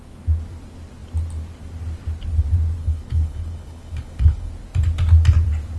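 Computer keyboard typing: irregular keystrokes with dull low thumps, getting busier and louder near the end.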